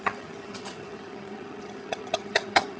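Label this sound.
metal parts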